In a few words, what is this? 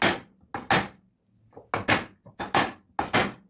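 mallet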